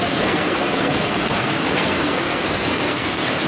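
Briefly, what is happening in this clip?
Steady rain in a thunderstorm.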